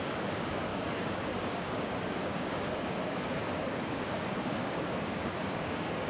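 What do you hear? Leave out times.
Whitewater rapids of a slalom course rushing steadily, an even, unbroken noise of churning water.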